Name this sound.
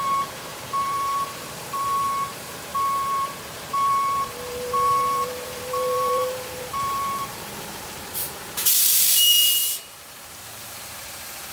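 truck backup alarm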